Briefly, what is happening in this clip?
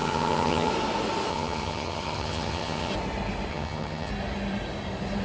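A freight train's horn sounds while its diesel locomotives pass close by.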